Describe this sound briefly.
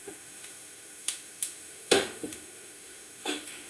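Cumin seeds spluttering in hot oil in a kadhai: scattered sharp pops and crackles at uneven intervals over a faint steady sizzle, the sound of the jeera tempering as the oil is hot enough.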